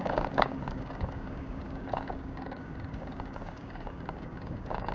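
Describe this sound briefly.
Wind noise on the microphone of a camera mounted on a moving bicycle.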